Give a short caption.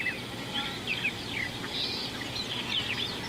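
Many small birds chirping in quick, overlapping high calls, over a faint steady low hum.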